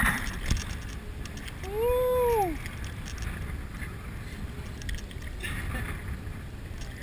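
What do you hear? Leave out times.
Steady wind and water noise against a small boat's hull.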